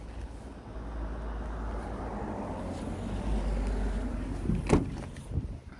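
A vehicle passing, its noise swelling and then easing off, followed by a sharp click of the truck's cab door latch a little after four and a half seconds in and a softer knock as the door swings open.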